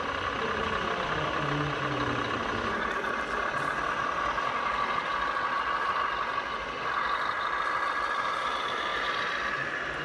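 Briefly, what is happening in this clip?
Steady truck engine sound from RC model fire trucks running, with the noise of a busy hall and its crowd beneath.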